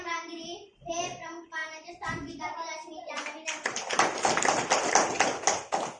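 Children's voices for the first few seconds, then, about three and a half seconds in, a group of people clapping for about two seconds.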